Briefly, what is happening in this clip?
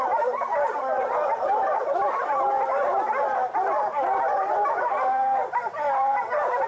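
A pack of hunting hounds baying and barking at a bear they have treed. Many dogs are calling at once, loud and without a break.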